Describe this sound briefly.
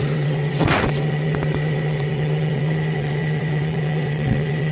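Candy front-loading washing machine tumbling a foamy bleach wash: a steady motor hum with a few dull thuds from the drum.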